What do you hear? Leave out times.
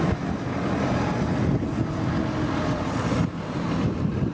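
New Holland T6090 tractor's six-cylinder diesel engine running while pulling a silage trailer.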